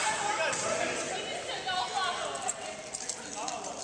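Several people's voices talking and calling out at once in a gymnasium, with no single voice standing out, and a few footfalls on the hardwood floor.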